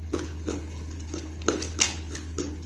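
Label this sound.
clay crunching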